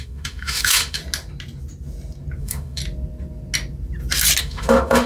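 Metal slide of an Honor Guard pistol clicking and scraping against its polymer grip frame as it is worked onto the rails: scattered sharp clicks, then a louder cluster of clicks and rattles near the end. The slide is not going on because the takedown lever is not down.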